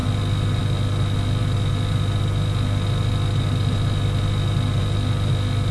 Poznan, Mateckiego str. underground garage - counter
sound of the power consumption counter (roland r-07)